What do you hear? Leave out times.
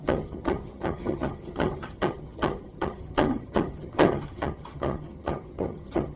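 Hands pressing and spreading pizza dough out in a round baking tray.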